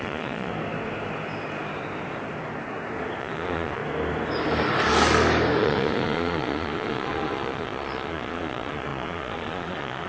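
Steady low motor hum, with a motor vehicle passing close by midway: it swells for about a second and a half, peaks, and fades away over the next two seconds.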